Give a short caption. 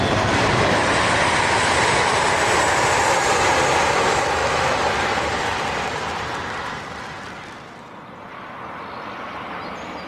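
A train running past close by.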